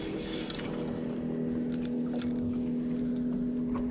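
A boat's motor running steadily with an even hum, its main pitch shifting slightly about a second in. A few light clicks sound over it.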